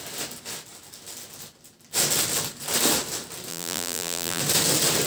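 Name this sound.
plastic bag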